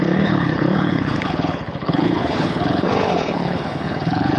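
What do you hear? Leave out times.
Small pit bike engine being ridden, revving up and down repeatedly as the throttle is opened and closed.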